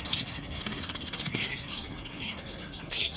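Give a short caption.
A cage-full of budgerigars chirping and chattering.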